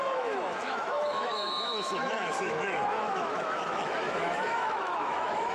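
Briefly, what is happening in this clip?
Arena crowd of many voices shouting and calling over each other during a heavyweight wrestling bout.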